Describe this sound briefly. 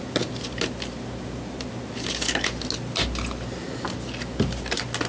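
Trading cards being sleeved and put into plastic cases: irregular light clicks, snaps and rustles of plastic sleeves and hard cases, a few louder snaps among them.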